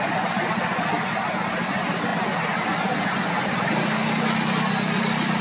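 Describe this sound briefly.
Steady outdoor background noise.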